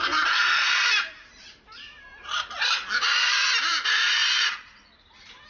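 Macaw calling: two loud, harsh squawks, the first about a second long and the second nearly two seconds, with softer short calls between them and after.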